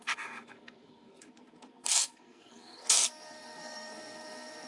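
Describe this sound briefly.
A small power tool in a metal shop running in short stretches with a steady motor whine, broken by a few sharp loud hits.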